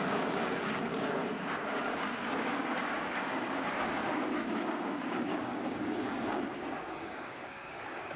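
Jet noise from a four-ship formation of Blue Angels F/A-18 Hornets flying past, a steady rushing that eases off about seven seconds in.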